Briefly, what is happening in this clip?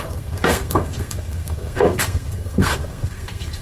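Heavy cleaver chopping dried dates on a round wooden cutting board.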